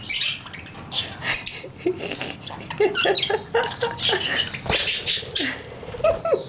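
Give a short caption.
A pet budgerigar chattering and warbling close up: a fast run of short chirps and clicks.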